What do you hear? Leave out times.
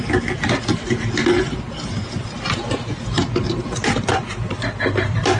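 Light, irregular clicking and tapping of a small plastic baby bottle knocking and scraping on a wooden floor as a hamster pushes it along.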